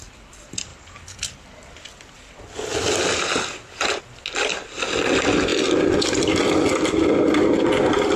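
A long-handled shovel scraping and crunching across paved ground and straw, with a few sharp knocks about three to four seconds in, then a longer, louder stretch of scraping.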